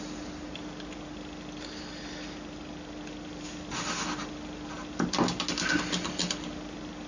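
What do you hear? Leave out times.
Green plastic screw cap being twisted off a small square glass bottle of model cement.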